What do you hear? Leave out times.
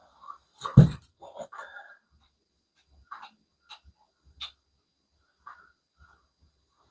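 Scattered small clicks and handling knocks.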